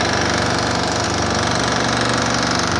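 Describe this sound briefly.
Electric demolition hammer running continuously as it breaks up brick and concrete roofing.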